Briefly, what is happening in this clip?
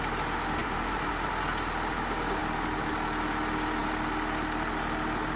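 Daewoo Novus dump truck's diesel engine running steadily while its hydraulic hoist slowly raises the loaded tipper body.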